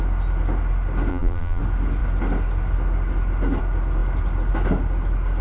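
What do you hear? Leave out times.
Diesel railcar running along single track, heard from the driver's cab: a steady low rumble with the clack of the wheels over rail joints coming irregularly throughout.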